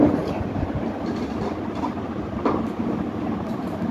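Low, steady background noise with faint rustling from a phone being moved and handled, and a soft click a little past the middle.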